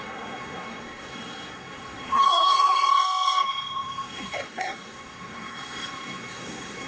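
Steam tram motor's whistle sounding one steady note for just over a second, about two seconds in, over a steady hiss of steam from the engine.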